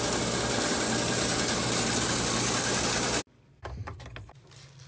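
Electric drain-cleaning machine running steadily, its spinning coiled steel cable feeding into a floor drain, with a low hum under the mechanical noise; it cuts off abruptly about three and a half seconds in. After that, a few faint clicks from pliers working on a sink drain fitting.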